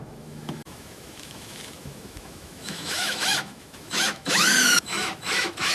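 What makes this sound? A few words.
hammer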